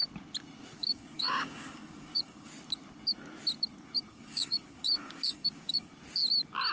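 Spinning reel's handle squeaking in short high chirps, two or three a second, as the reel is cranked slowly; the reel is dry, and the angler thinks it wants WD-40. Two louder, lower squawks come about one and a half seconds in and near the end.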